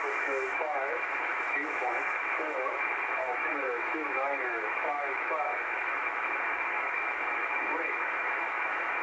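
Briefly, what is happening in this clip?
Shortwave single-sideband voice reception on 6754 kHz USB: the Trenton military Volmet voice reading aviation weather, thin and narrow-band, over steady static hiss.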